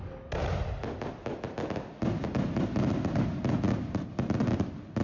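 Aerial firework shells bursting overhead, heard from close by: a heavy burst about half a second in, then from about two seconds in a dense crackling of many quick pops, which stops just before the end.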